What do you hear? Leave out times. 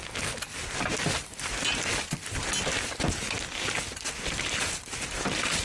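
Jumping on a trampoline.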